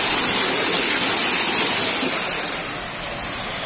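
Steady rushing of flowing water, easing slightly about three seconds in.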